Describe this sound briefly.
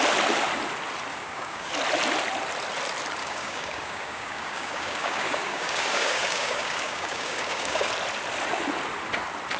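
Small waves washing in over a pebble shore.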